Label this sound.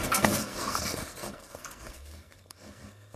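canvas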